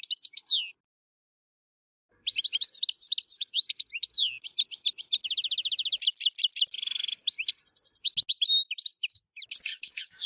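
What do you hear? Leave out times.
European goldfinch singing.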